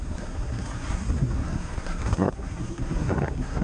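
Wind buffeting a helmet camera's microphone during a fast mountain-bike descent, a loud low rumble, with knocks and rattles from the bike on the rough trail.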